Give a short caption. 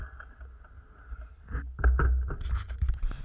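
Mountain bike ridden over rough, grassy ground, with heavy rumble and wind buffeting on the mic and the bike rattling and clicking over bumps.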